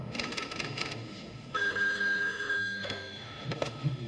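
A desk telephone's bell rings once, a steady ring lasting about a second before it dies away. A rattle of sharp clicks comes before it, and a click near the end as the handset is lifted.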